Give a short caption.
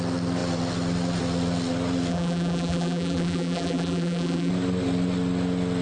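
Walk-behind gas lawn mower's small engine running steadily while cutting grass.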